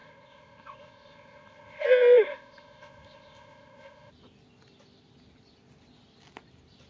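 A young kitten mews once, about one and a half seconds in: a short call that falls in pitch. The kittens are calling for their mother, who has been kept apart from them.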